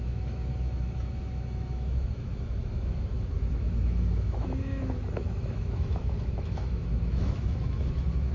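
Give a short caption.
City bus driving, heard from inside the cabin: steady engine and road rumble, with a faint whine that comes and goes and a few brief clicks and rattles.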